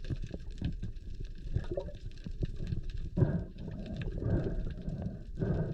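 Muffled underwater noise through a diving camera: a low rumble of moving water that swells and fades about once a second, with scattered small clicks and knocks from the spear shaft and gear being handled.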